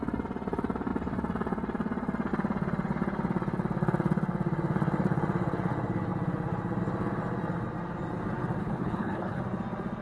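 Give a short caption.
Helicopter flying past.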